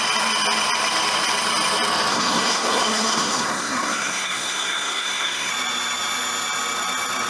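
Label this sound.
scroll saw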